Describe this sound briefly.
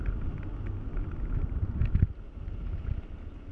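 Vehicle driving along a rough dirt road, heard from inside the cabin.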